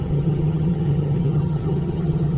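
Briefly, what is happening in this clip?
Kubota excavator's diesel engine running steadily, a low even drone.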